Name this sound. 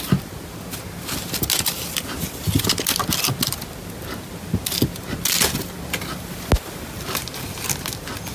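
crinkle toy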